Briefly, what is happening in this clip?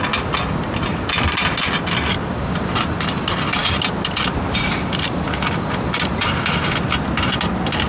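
Irregular light metallic clicks and taps of a solar ground mount's pivot plate and T-bolts being shifted and seated in an aluminum rail channel, coming in small clusters.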